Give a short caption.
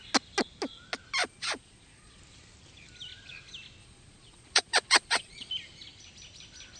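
Male ring-necked parakeet calling.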